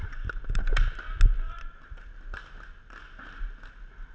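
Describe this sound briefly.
Inline hockey play: quick clacks and knocks of sticks and puck on the rink's plastic tile floor over the steady rolling hiss of inline skate wheels.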